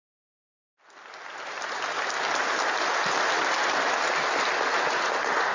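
Audience applauding, starting about half a second in, swelling over the next second and then holding steady.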